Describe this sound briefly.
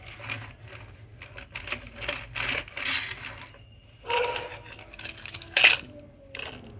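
Hard plastic toy vehicles clattering on a concrete floor as they are pushed about and knocked against each other.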